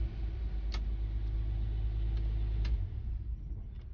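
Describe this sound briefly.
A few sharp clicks.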